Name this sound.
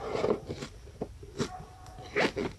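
cabbage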